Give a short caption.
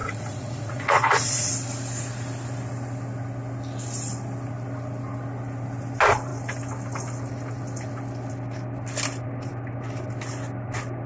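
Kitchen handling sounds over a steady low hum: three sharp knocks spread through, with smaller clicks and taps between, as a frying pan is worked to make a quesadilla.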